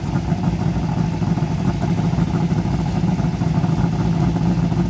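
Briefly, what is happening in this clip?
A drag car's engine runs steadily at the starting line.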